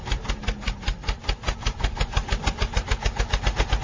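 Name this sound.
tractor engine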